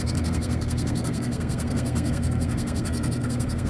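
Scratch-off lottery ticket's coating being scraped off with a hand-held scratcher in rapid, steady back-and-forth strokes, many a second.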